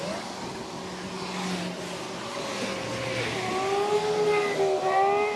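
A motor engine hums, its pitch rising briefly near the start and dipping about halfway through, then holding steady as it grows louder toward the end, over a hiss of wind and water.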